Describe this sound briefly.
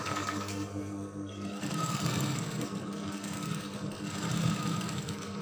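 Industrial sewing machine stitching fabric in several short runs.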